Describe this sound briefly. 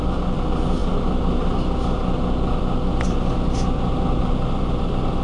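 Heuliez GX 127 city bus's diesel engine idling steadily while the bus stands still.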